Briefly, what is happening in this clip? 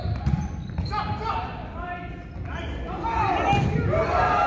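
Indoor volleyball rally in an echoing gym.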